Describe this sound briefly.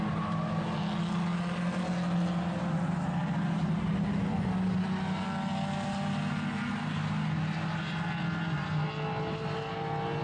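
Several compact tuner-class race cars running hard around an oval track, their engines held at high revs in a continuous, overlapping drone that swells and eases a little as the cars pass.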